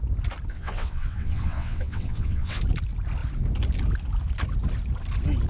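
Wind buffeting the microphone in a heavy, gusting low rumble, with scattered small clicks and knocks over it.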